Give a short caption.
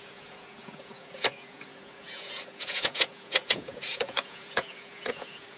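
Cordless drill driving screws into pine through a cast-iron bench frame in short bursts, mixed with clicks and knocks of the metal frame and wood being handled.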